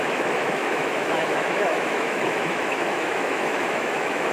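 A shallow, rocky river rushing steadily over stones and through small rapids.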